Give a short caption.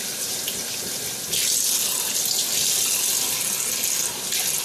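Kitchen tap water running into a stainless steel sink, splashing over a rack of raw pork spare ribs and gloved hands as fat is trimmed off under the stream.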